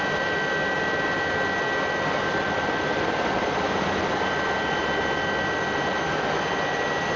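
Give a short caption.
Helicopter in flight heard from inside its cabin: a loud, steady engine and rotor noise with a thin, steady high whine running through it.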